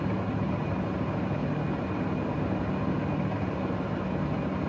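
Steady drone of running machinery with a low hum, unchanging throughout.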